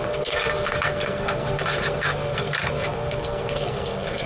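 Hands working on motorcycle rack or top-box parts make a quick run of light clicks and rustles, thinning out after about three seconds, over a steady faint hum.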